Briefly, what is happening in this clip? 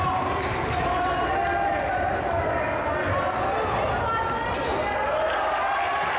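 Gymnasium game sound: indistinct spectator and bench chatter over a basketball bouncing on a hardwood court, with knocks and short squeaks from play on the floor.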